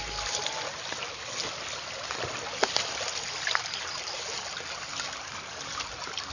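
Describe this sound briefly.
Water trickling along a shallow paddy-field ditch, with scattered footstep clicks.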